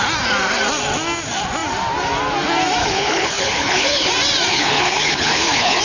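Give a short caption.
Several radio-controlled off-road racing cars buzzing around a dirt track, their small engines revving up and down in overlapping high-pitched whines.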